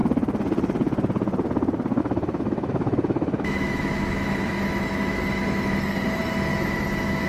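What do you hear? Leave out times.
Helicopter running steadily on the ground, a dense rotor and engine noise.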